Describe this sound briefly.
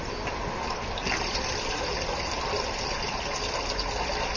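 Water trickling faintly and steadily into the stone basin of a Shinto shrine's temizuya, the hand-washing fountain.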